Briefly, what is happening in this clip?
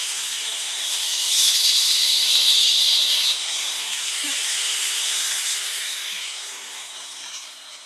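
Bosch angle grinder cutting into the Barronium-armoured shackle of a Litelok D-lock, its motor pitch wavering as the disc is pressed into the metal.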